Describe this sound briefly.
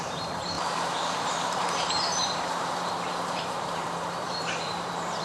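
Outdoor parkland ambience.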